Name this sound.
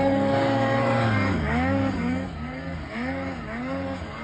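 snowmobile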